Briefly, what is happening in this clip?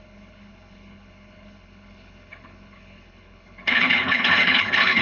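A 30,000-pound Case excavator's diesel engine idling steadily.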